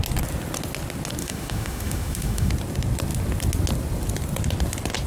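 Campfire crackling, with many sharp, irregular pops from the burning wood over a low rumble.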